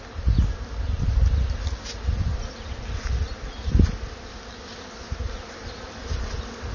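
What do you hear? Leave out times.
Honey bees buzzing around hive entrances, a steady hum.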